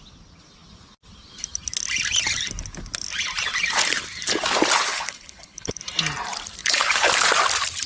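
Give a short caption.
Birds chirping and singing over quiet water.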